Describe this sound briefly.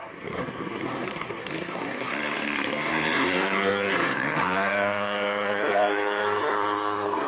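Radio-controlled model airplane flying overhead.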